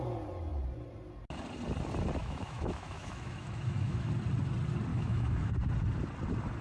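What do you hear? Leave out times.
2022 Mercedes-AMG GLE 53's turbocharged inline-six revved through its quad exhaust in two short blips, each rising and falling in pitch.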